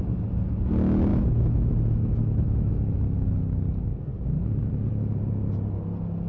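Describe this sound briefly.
KTM 890 Duke R's parallel-twin engine pulling along on the road, its note rising and falling as the throttle is opened and closed and it goes through the gears.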